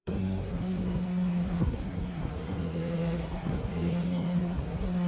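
Suzuki GSX-S1000's inline-four engine running under small throttle openings, its note wavering a little as the throttle is worked. It cuts in suddenly about a third of half a second in.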